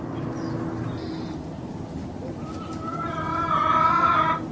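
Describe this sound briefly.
A chicken calling.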